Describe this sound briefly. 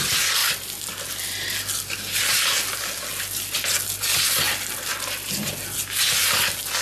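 Silicone spatula stirring thick, gritty brownie batter of melted butter and sugar in a large clear mixing bowl: a run of uneven scraping strokes against the bowl.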